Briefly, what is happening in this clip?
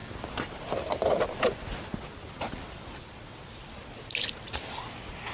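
A few handling clicks and knocks.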